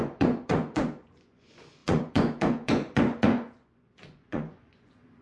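Metal-headed meat tenderizer mallet pounding raw chicken breasts flat on a wooden cutting board, about four quick blows a second, stopping twice briefly before starting again. The thick ends of the breasts are being beaten thinner.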